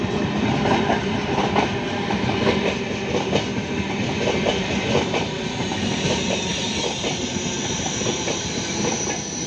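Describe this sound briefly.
Tejas Express passing at about 100 km/h: the locomotive's horn sounds two long blasts.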